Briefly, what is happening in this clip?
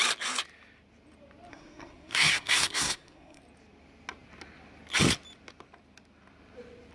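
Phillips screws being driven out of a recliner's metal cable bracket, heard as short, sharp grating bursts in clusters of three or four with pauses between.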